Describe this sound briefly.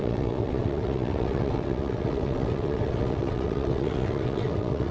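The B-17 Flying Fortress's Wright R-1820 Cyclone radial engines running steadily at low power just after start, heard from inside the fuselage as a deep, even rumble.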